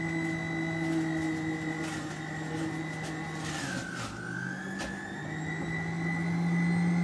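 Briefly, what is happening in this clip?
SilverCrest 800-watt centrifugal juicer's motor running with a steady high whine.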